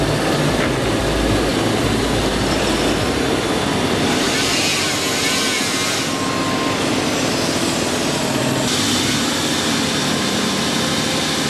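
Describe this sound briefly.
Fendt 936 Vario tractor's six-cylinder diesel engine running steadily under load with a Veenhuis slurry tanker, along with the tanker's machinery noise.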